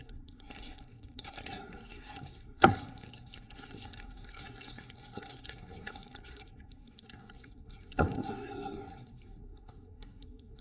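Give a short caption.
Wet, sticky squelching and small clicks of a creamy salad with jelly cubes being stirred, with a few sharper knocks.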